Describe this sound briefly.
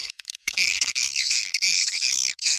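Swiftlet lure call: a recorded mix of edible-nest swiftlet twittering and chattering, dense, high and continuous.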